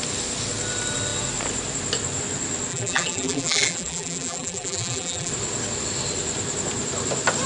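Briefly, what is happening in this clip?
A spoon clinking against a plate and cooking pot in a few sharp, scattered clicks.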